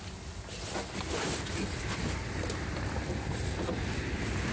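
Low, uneven rumble of wind on the microphone, a little louder from about a second in, with a few faint ticks.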